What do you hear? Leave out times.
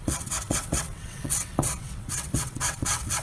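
Black Sharpie permanent marker drawn across paper in quick, repeated short strokes, its felt tip scratching as a zigzag spike border is inked.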